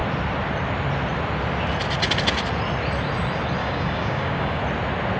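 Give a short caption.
Dove cooing low over steady forest background noise.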